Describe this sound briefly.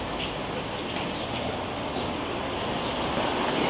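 City street traffic.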